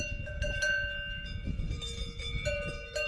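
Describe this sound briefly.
Cowbell on a grazing cow's collar clanking irregularly as the cow moves its head, many strikes in a row, each ringing on with bright tones.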